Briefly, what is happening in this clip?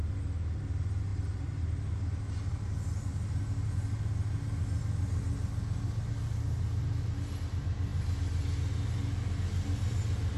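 Canadian Pacific diesel-electric freight locomotives approaching and drawing level, a low engine rumble that grows steadily louder.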